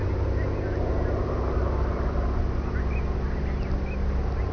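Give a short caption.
Steady low hum.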